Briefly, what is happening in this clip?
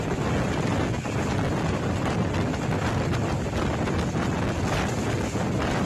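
Wind rushing in at an open carriage window and buffeting the microphone, over the steady running rumble of a passenger train moving at speed.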